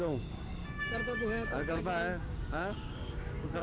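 Road traffic rumbling steadily under men's voices in short bursts, with a short high steady note about a second in.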